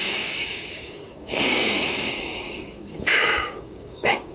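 A man's breaths close to the microphone: a long breath, another about one and a half seconds in, then a sharper, louder breath about three seconds in and a short mouth sound near the end. Behind them, a steady high chirring of insects such as crickets.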